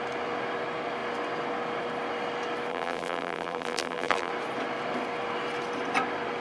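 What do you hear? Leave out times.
A steady background hum with one constant tone. Two short clicks and a little rustle come from a bundle of wires and a metal conduit locknut being handled at a motor junction box.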